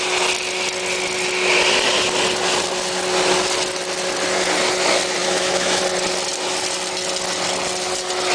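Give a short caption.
Vision5000 heavy industrial vacuum unit sucking used garnet blast grit through its hose nozzle: a steady rush of air over a constant hum, with a fine crackle of grit going into the pipe.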